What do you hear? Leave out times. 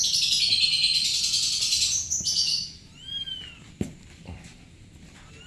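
Small birds chirping and chattering in loud bursts.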